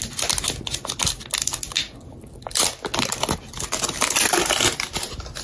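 Pokémon booster pack's foil wrapper crinkling and tearing open, a run of sharp crackles with a short pause about two seconds in.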